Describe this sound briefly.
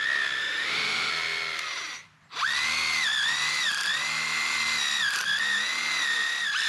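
Power drill boring holes into a dead tree trunk: a steady motor whine that dips in pitch each time the bit bites into the wood.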